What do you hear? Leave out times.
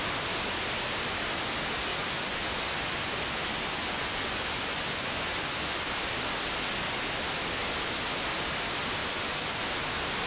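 Loud, steady static hiss from an analog FPV video receiver with no signal: the picture shows only snow and a blue screen.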